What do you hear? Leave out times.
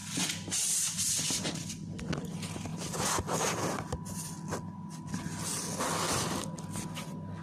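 Handling noise from fingers rubbing and sliding over a phone as it is adjusted and set down on a counter: irregular scraping rustles with a few light knocks.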